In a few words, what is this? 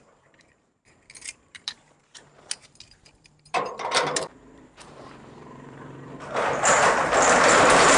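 rolling shutter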